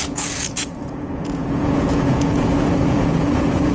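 Steady low machine hum, with a few short clicks and rustles of hands handling small parts in the first second.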